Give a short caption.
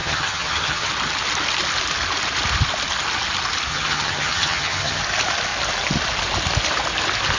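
Muddy water running and trickling along a drainage ditch.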